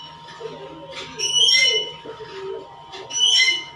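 Marker squeaking across a whiteboard in two writing strokes, about a second in and again near the end.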